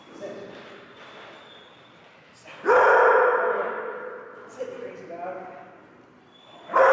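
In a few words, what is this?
dog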